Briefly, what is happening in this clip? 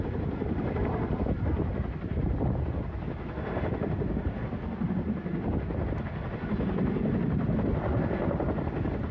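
CH-47 Chinook tandem-rotor helicopter flying overhead.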